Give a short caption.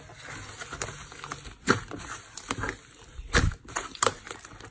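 Hands squeezing and kneading thick slime, with a dense run of sharp wet pops and crackles as trapped air bursts.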